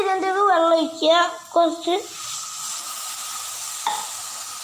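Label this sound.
frying food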